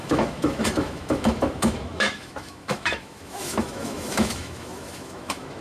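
Heavy cleaver chopping roast bird on a thick round wooden chopping block: a quick run of sharp knocks for the first two seconds, then slower, scattered strokes.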